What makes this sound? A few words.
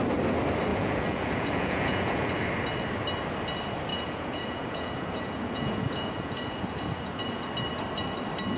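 crossing bell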